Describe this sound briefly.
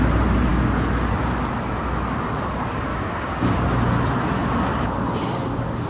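Crickets and other night insects trilling steadily.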